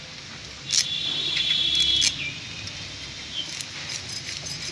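Small fish being scaled and cut against a boti, a curved blade fixed upright: light clicks and scrapes of flesh and scales on the blade. About a second in, a high, buzzy chirping lasts a little over a second and is the loudest sound.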